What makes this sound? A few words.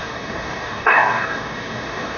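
dog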